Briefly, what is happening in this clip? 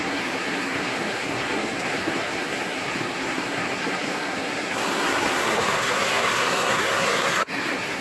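Steady rushing of a rocky jungle stream.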